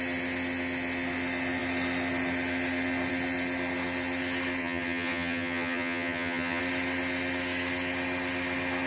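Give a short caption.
Pressure washer running, a steady motor-and-pump whine under the hiss of its spray gun jetting water onto a car's door sill; the sound starts and cuts off suddenly.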